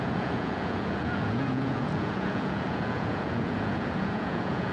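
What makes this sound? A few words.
traffic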